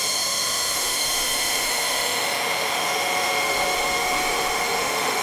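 Bicycle disc brake pads clamped on a rotor spun by a lathe at 800 rpm: a steady shrill screech made of several held tones over a grinding hiss, with the lathe running underneath. The rotor is heating until it glows orange and the pads are wearing away fast.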